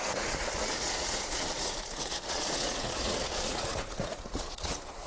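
Plastic inner bag of a cereal box crinkling as it is handled and pulled open, a continuous dense crackle with a few sharp clicks.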